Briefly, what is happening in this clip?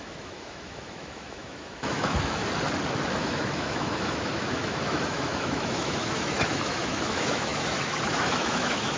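Shallow stream water pouring over a smooth rock ledge close to the microphone: a steady rush of running water.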